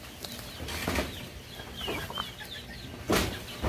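Chickens clucking and chirping in short, scattered calls. A fainter knock comes about half a second in, and a louder, sharp knock about three seconds in.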